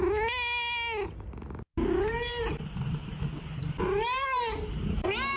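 Cat meowing four times, each meow rising then falling in pitch. The first meow is the longest, and there is a momentary dropout in the sound about one and a half seconds in.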